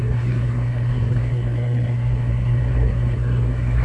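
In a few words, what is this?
hum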